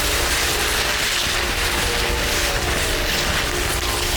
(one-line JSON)
{"title": "path of seasons, vineyard, piramida - walk through overgrown footpath with unfolded scroll book", "date": "2014-06-01 18:46:00", "description": "long strips of paper over high grass ... and, unfortunately, broken snail", "latitude": "46.57", "longitude": "15.65", "altitude": "330", "timezone": "Europe/Ljubljana"}